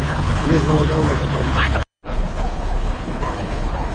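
Busy city street: steady traffic rumble with people's voices nearby, the sound cutting out for a moment about halfway through.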